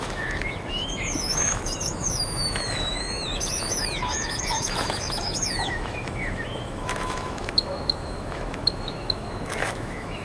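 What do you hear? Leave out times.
Many overlapping high, bird-like chirps and warbling whistles with quick rising and falling glides, broken by scattered sharp clicks.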